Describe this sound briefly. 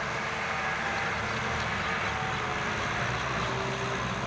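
Kubota M6040SU tractor's diesel engine running steadily under load as it drives a rear rotary tiller through field soil, its note wavering slightly up and down.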